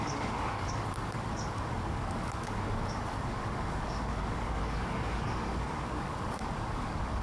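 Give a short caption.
Pet rabbit chewing lavender stems and grass close up: irregular crisp crunching clicks over a steady outdoor background, with faint, short bird chirps now and then.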